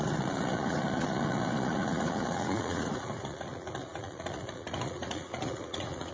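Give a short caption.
Big Dog chopper's V-twin engine idling with an uneven pulse.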